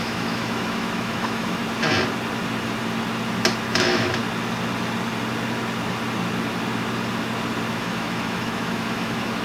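Steady low hum over room noise, with a few short noises, a sharp click among them, about two and four seconds in.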